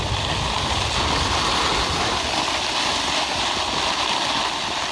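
Skis sliding over packed snow, a steady hiss, with wind buffeting the phone's microphone in a low, uneven rumble.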